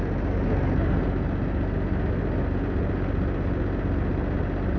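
Steady low drone of a large ship's engines running, with a constant deep hum and no change in level.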